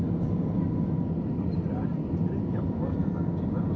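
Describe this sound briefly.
Steady cabin roar of a jet airliner climbing after takeoff: engine and airflow noise heard from inside the cabin, with faint passenger voices over it.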